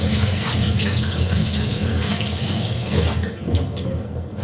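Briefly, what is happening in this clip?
Kitchen tap running into a stainless steel sink while peeled onions are rinsed under the stream by hand. The water starts suddenly and runs steadily.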